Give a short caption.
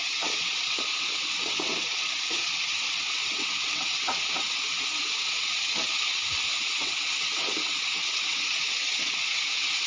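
Masala and lentils sizzling steadily in hot oil in a wok while diced raw potatoes are added and stirred in with a wooden spatula, with a few light knocks and scrapes against the pan.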